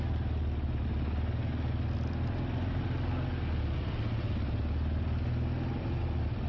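ATV engine running steadily while riding along a dirt trail, heard from aboard the machine, with a steady rushing noise over the engine hum.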